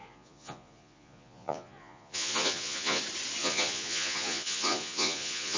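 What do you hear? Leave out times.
Stir-frying in a black iron wok: hot oil sizzling loudly while a metal spatula scrapes and knocks against the pan.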